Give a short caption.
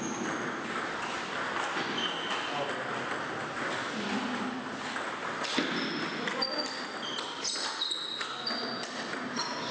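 Table tennis ball clicking off bats and the table in rallies, a quick run of sharp ticks throughout, with voices talking in the background.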